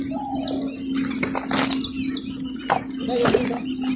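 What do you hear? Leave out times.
Birds chirping over a steady low hum.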